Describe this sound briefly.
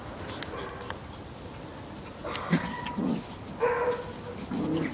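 Chihuahuas whining and yipping.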